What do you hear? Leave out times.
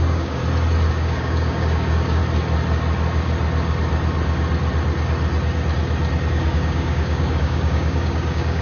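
Oliver 1750 tractor engine running steadily at road speed, heard from the driver's seat.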